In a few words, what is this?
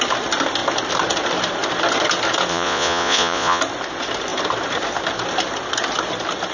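hail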